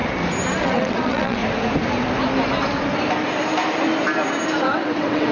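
City street traffic: a motor vehicle engine hums steadily, slowly rising in pitch, with a deep rumble that drops away about halfway through. Scattered voices of a crowd call out over it.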